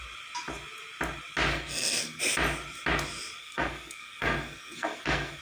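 A toddler's hand slapping a wooden kitchen cabinet door, giving a run of irregular knocks about twice a second that begins about half a second in.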